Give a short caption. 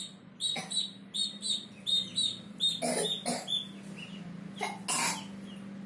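White Pekin ducklings peeping.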